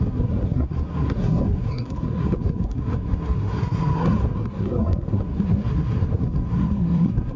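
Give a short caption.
Wind buffeting the microphone over a boat motor running steadily, with a faint steady high whine.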